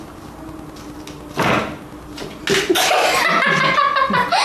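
A single slap or thump about one and a half seconds in, then two girls laughing, the laughter starting a little before three seconds in and growing louder toward the end.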